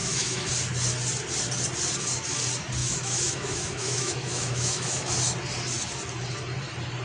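Rolling pin rolled back and forth over a layer of stuffing spread on dough, making a steady rubbing with quick repeated strokes. It stops about five and a half seconds in, and a single knock follows near the end.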